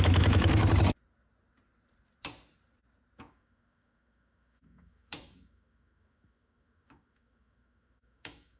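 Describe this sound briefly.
1934 Harley-Davidson single-cylinder alcohol speedway racer being push-started.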